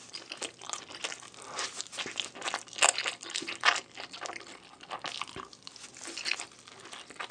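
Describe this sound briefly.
Close-miked eating of beef pizza: bites into the crust and chewing, heard as a dense run of irregular crunches and crackles that come in louder spells.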